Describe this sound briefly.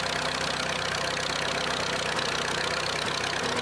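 Standard Fordson tractor's petrol-paraffin engine running steadily under load while pulling a trailed plough through stubble.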